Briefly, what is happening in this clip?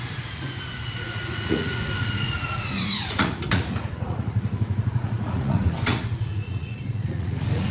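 Slide-hammer dent puller clanking as its sliding weight is slammed against the stop to pull a dent out of an auto-rickshaw's rear body panel.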